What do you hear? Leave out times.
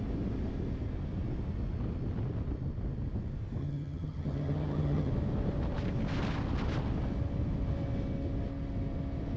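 Heavy wind rushing over the microphone on a motorcycle at highway speed, over the faint steady hum of the engine cruising.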